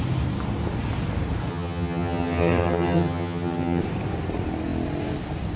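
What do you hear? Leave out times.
Steady low rumbling background noise.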